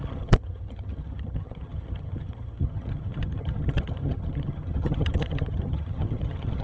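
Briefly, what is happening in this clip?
Mountain bike riding over a rough dirt and gravel track: a continuous rumble and crunch from the tyres.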